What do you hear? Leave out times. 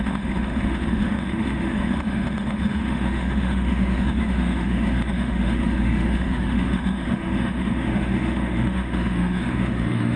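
Engine of a four-wheeled off-road vehicle running continuously as it drives over sand, loud and close, its pitch rising and falling with the throttle.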